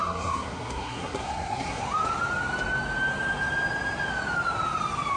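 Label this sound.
siren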